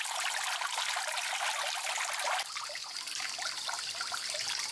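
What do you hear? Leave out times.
Water trickling and splashing steadily into a shallow mud pond.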